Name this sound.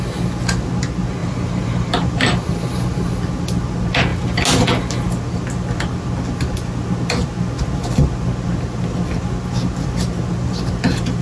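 wooden parts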